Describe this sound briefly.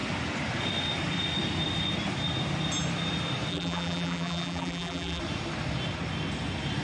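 Steady street traffic noise.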